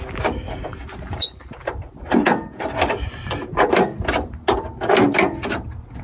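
Plastic insert panel being pried off a Jeep tailgate with a small pry bar: a string of sharp snaps and creaks of plastic, with a short high squeak about a second in.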